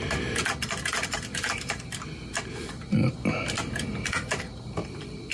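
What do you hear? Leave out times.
Keystrokes on an Apple II computer keyboard: irregular key clacks as a line is typed.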